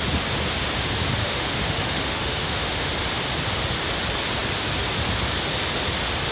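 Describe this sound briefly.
Cameron Falls pouring into its pool, with the shallow creek below running over stones: a steady, even rush of falling and flowing water.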